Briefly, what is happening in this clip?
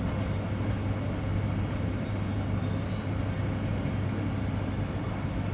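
A steady low motor hum over a constant wash of outdoor background noise.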